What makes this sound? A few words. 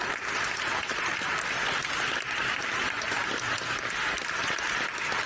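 audience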